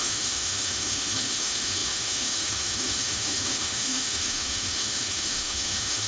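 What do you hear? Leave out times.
Tap running steadily into a bathroom sink.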